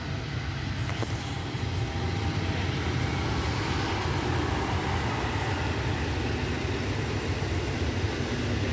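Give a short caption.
KiHa 183 series diesel multiple unit passing through a station.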